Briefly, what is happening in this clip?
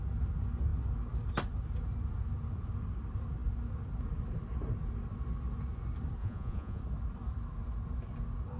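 Thunderbird limited express train running at speed, heard inside the passenger cabin as a steady low rumble with a faint hum.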